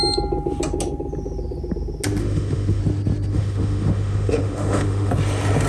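A steel pot rings and fades after a clink, with a few short high beeps at the start. About two seconds in, an induction hob switches back on with a click and then hums steadily, while a spatula scrapes and taps lightly in the pot.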